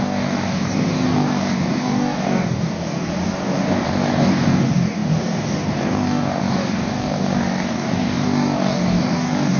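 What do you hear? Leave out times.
Several quarter midget race cars with Briggs & Stratton Animal single-cylinder engines racing laps, each engine note rising and falling over and over as the cars go through the turns.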